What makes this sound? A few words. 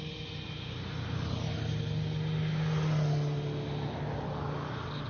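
motorcycle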